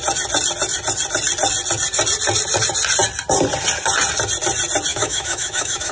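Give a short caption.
A whetstone rubbed back and forth along the wet steel blade of a Chinese cleaver in quick, steady, rasping strokes: the knife being sharpened.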